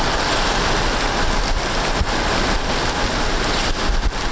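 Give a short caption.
Loud, steady rushing of wind buffeting the microphone through an open car window while driving, mixed with tyre hiss on the rain-soaked road.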